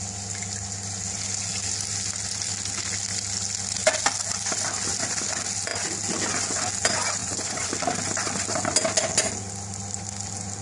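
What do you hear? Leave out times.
Chopped vegetables sizzling in hot oil in a wok, with a steady frying hiss, while a metal spoon stirs them and scrapes and clinks against the pan now and then.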